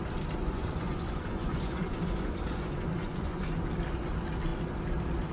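Water poured from a plastic gallon jug into a SodaStream carbonating bottle, a steady, faint filling sound.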